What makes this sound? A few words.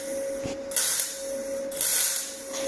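MIG welder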